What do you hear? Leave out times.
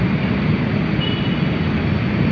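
Steady low rumbling background noise of an outdoor city setting.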